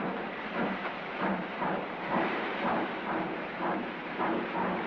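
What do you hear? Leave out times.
Union Pacific 9000-class 4-12-2 three-cylinder steam locomotive working hard, its exhaust chuffing in a steady rhythmic beat, the three-to-a-cycle '1 2 3' beat that its third cylinder gives.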